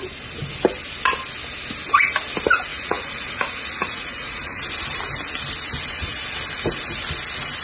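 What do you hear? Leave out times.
Chopped leek sizzling in hot oil in a stainless steel frying pan.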